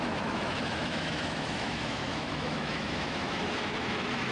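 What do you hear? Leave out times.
Steady engine and road noise heard from inside a moving car, with a low steady hum under it.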